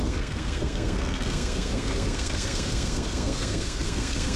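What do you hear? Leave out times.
Wind buffeting the microphone, a loud low rumble that runs on steadily.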